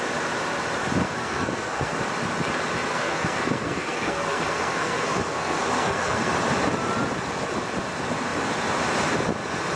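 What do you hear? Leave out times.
Steady rush of wind buffeting the microphone, mixed with road noise from a moving vehicle, growing gradually louder over the stretch.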